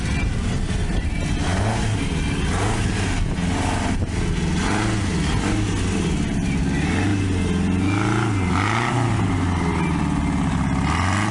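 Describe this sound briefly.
Vintage racing car's engine running and being revved as the car pulls away slowly, its pitch repeatedly rising and falling.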